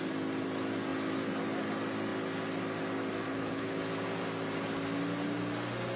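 Small motorboat's engine running steadily, a low droning hum with water rushing under the hull, its pitch shifting slightly near the end.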